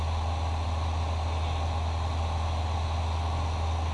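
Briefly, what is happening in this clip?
Cessna 172SP's four-cylinder Lycoming IO-360 engine and propeller droning steadily at cruise power, heard inside the cabin. The deep hum holds a constant pitch and level throughout.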